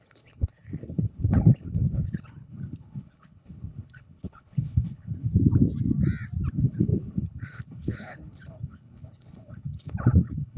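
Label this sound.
francolin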